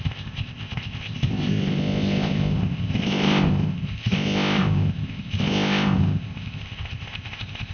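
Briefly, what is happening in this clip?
Motorcycle engine running through an RJM racing muffler freshly repacked with new glasswool, being tried out after the repack.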